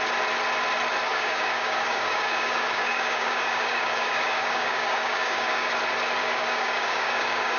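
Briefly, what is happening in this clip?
Grizzly G4003G gear-head lathe running at about 600 RPM with a grooving tool feeding into a spinning leaded brass rod. It makes a steady machine whine with a constant cutting hiss, unchanging throughout.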